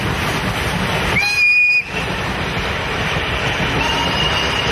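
Steam-hauled passenger train passing close by, the coaches rolling past with a steady rumble. A short steam whistle blast sounds about one and a half seconds in, and a fainter, longer whistle tone comes in near the end.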